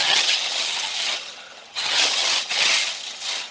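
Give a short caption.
Dry leaves and twigs rustling and crunching in irregular bursts close to the microphone.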